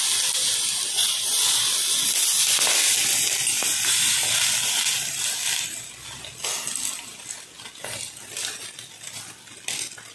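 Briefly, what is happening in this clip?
Marinated fish fillets sizzling in wire grill baskets over glowing charcoal as lemon juice goes onto them, with scattered crackles and ticks.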